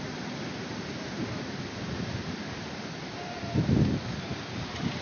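Steady, even wash of surf breaking on a sandy beach, with a brief louder low buffeting about three and a half seconds in.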